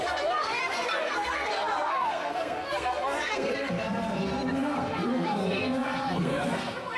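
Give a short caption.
A crowd of schoolchildren and adults chattering and calling out, many voices overlapping.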